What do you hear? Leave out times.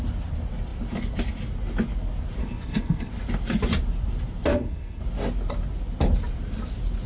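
Irregular clicks, knocks and clunks of a steering wheel and column being handled and worked into place in a stripped car interior, with scattered louder knocks and low thuds of the parts bumping the body.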